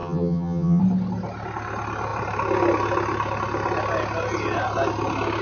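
The diesel engine of a JCB backhoe loader running steadily, a low even drone.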